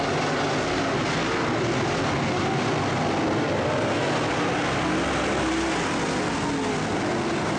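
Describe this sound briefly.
A pack of dirt late model race cars running at racing speed, their V8 engines loud and continuous, the overlapping engine pitches wavering up and down as the cars work through the turns.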